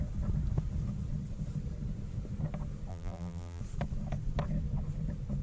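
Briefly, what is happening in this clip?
Wind buffeting the microphone, a loud low rumble that runs on without a break.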